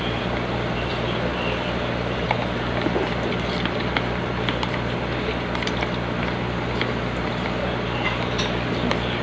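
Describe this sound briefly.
White plastic spoon stirring decapsulated brine shrimp eggs in water in a clear plastic tub, knocking lightly against the plastic in scattered small clicks, over a steady low hum and hiss.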